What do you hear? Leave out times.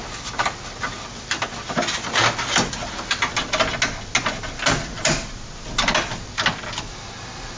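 Hard plastic instrument-cluster bezel of a third-generation Camaro being handled and held against the dashboard.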